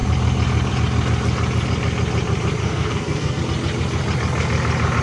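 Nissan SD33-T six-cylinder turbo diesel idling steadily just after a cold start.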